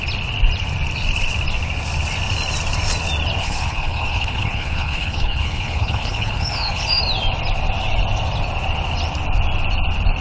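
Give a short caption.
Outdoor ambience: a steady high-pitched trilling chorus, with a few brief chirps from small birds and a low rumble underneath.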